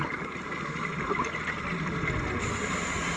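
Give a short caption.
Underwater bubble noise from scuba divers' regulator exhalations.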